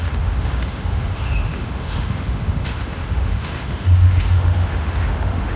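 Low rumble of wind and handling on a handheld phone's microphone, swelling about four seconds in, with a few light clicks.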